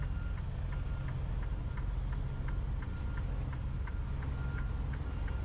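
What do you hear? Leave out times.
Semi truck's diesel engine running, heard from inside the cab while the truck manoeuvres.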